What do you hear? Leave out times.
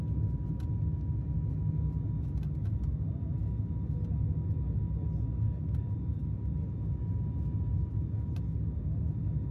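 Steady drone of a turboprop airliner heard inside the cabin on the landing approach: a dense low rumble of engines and airflow with a constant thin tone running above it.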